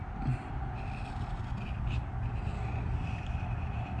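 Oriole wooden pencil drawing a curved line on a small square of paper, a faint scratching, over a low steady background hum.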